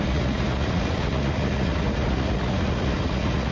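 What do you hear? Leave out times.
Kawasaki Ninja 400's 400cc parallel-twin engine running steadily in sixth gear at highway cruising speed.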